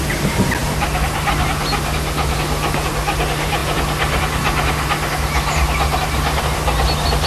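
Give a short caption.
Narrow-gauge steam locomotive working along the line.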